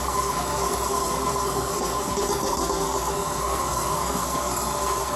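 Electric stand mixer running steadily, beating cake batter as the dry flour mix is poured in. A quick run of light clicks comes about two and a half seconds in.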